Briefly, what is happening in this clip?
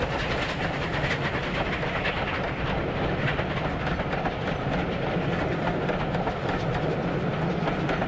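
Steam-hauled train passing: Bulleid West Country class pacific 34007 Wadebridge and its coaches, the wheels running over the track with many short clicks.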